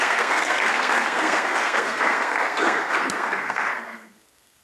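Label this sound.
audience applause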